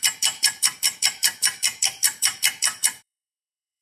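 Rapid, even ticking, about five ticks a second and fifteen in all, stopping about three seconds in.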